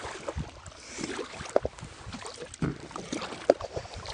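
Kayak paddling: water splashing and trickling off the paddle blades, with a few sharp knocks about a second apart.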